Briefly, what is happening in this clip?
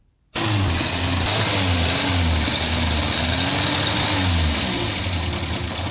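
A car engine running, its pitch rising and falling a few times as it is gently revved.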